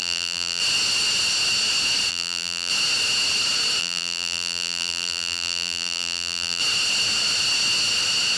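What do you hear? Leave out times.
F-15C Eagle's twin Pratt & Whitney F100 turbofans running at taxi power: a loud, steady, high-pitched whine.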